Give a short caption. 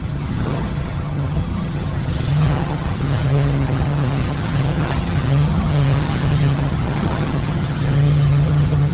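A flybridge motor yacht's engines running hard through rough inlet chop, the engine note rising and falling several times as the hull meets the waves, over the rushing and splashing of water.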